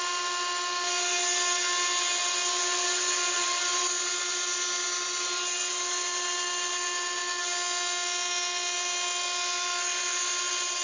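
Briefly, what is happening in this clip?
CNC router spindle cutting a pocket into black acrylic sheet, running steadily with a high whine, with a shop vacuum hose drawing away the chips beside the cutter.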